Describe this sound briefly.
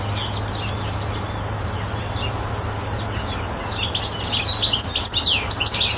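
European goldfinch singing.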